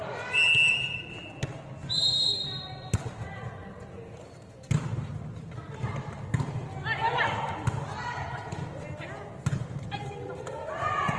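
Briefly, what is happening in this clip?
A volleyball being struck and bouncing on a sports-hall floor: sharp thuds scattered through.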